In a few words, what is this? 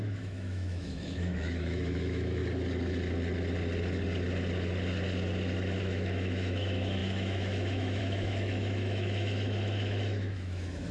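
truck engine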